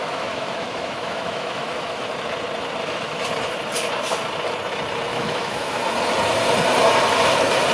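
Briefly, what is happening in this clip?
A series of diesel semi-trucks pulling out and driving past, engines running with tyre noise.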